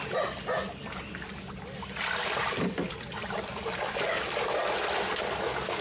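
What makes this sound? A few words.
water splashing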